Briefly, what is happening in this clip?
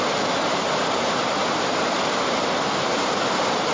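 Mountain waterfall rushing steadily, a constant wash of falling water.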